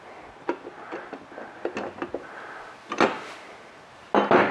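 Light clicks and knocks of hardware being handled: the cable spool of a hand-crank hoist being worked free of its metal housing once its axle is out. There is a sharper knock about two and a half seconds in and two more near the end.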